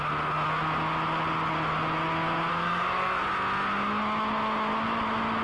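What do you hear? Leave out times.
Motorcycle engine running hard at track speed, heard from a camera mounted on the bike, over heavy wind rush.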